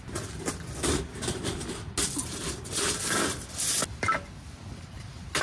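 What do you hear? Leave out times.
Irregular clatter of small hard objects being handled and set down: scattered clicks and knocks.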